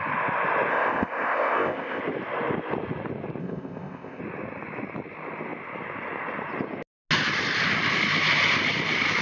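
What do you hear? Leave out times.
Twin turboprop engines of a Bombardier Dash 8 Q300 running as it taxis past, a steady propeller drone with turbine whine.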